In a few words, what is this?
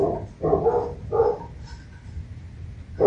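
lantern pump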